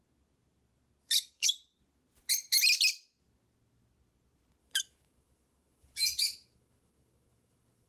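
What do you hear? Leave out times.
Pet lovebirds giving short, sharp, high-pitched chirps, singly and in quick pairs.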